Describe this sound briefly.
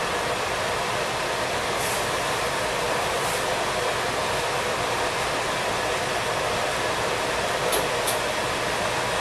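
Beef tips sizzling steadily in a covered pan, with a few sharp pops.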